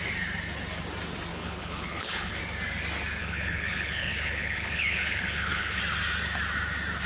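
Short high animal calls that drop in pitch, twice, with a single sharp crack a little under two and a half seconds in that is the loudest sound, over a low steady hum.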